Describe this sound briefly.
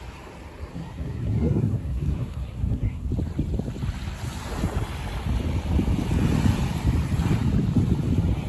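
Small waves washing onto a sandy shore.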